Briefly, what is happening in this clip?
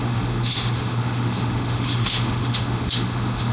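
Person eating chicken soup: soft wet chewing and mouth sounds, with scattered light clicks of a metal spoon, over a steady low hum.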